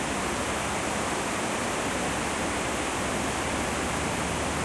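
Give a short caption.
Steady rushing of a swollen, fast-flowing river in flood, the churning whitewater giving an even, unbroken noise.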